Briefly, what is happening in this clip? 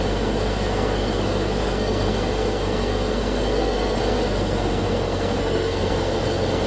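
Piston engine and propeller of a light single-engine aircraft droning steadily, heard from inside the cockpit on final approach.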